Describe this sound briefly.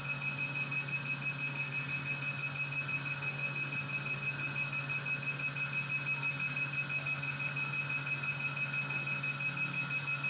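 Mediostar diode hair-removal laser firing continuously as its handpiece glides over skin.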